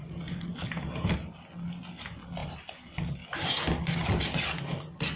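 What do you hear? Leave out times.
Metal spatula scraping and knocking against a kadhai while thick khoya masala is stirred, in irregular strokes.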